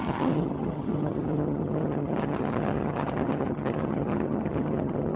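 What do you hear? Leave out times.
Wind buffeting the microphone.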